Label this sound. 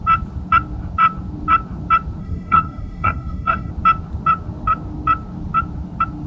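turkey call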